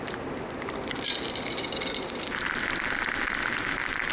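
An egg frying in bacon grease in a small Trangia mini frying pan, sizzling and crackling. The sizzle swells about half a second in and thickens into dense spitting crackles from about midway, then stops right at the end. A steady low rush runs underneath.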